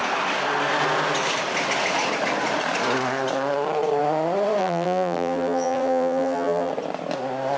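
Rally car at full speed on a special stage, its engine rising and falling in pitch with throttle and gear changes as it brakes into and powers out of a corner, over tyre and road noise.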